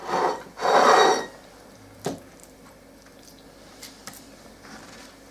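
Raw, pounded chicken breast fillets being handled and laid flat on a stone countertop: three wet squishing, slapping sounds in the first second and a half. A single light knock follows a little after two seconds, then a few faint taps.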